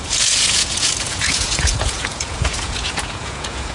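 Footsteps crunching on dry leaf and needle litter over rocky ground: one louder crunch about half a second in, then a few light crackles.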